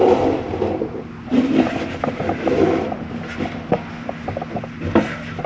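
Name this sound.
scraping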